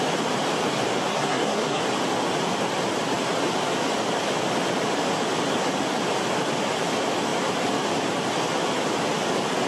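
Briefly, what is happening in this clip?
River water rushing steadily.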